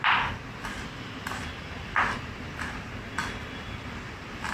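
Kitchen knife chopping red chillies on a wooden cutting board: separate sharp knocks of the blade on the board, irregular, roughly one or two a second.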